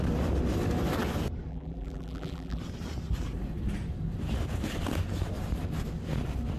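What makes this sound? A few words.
industrial ambience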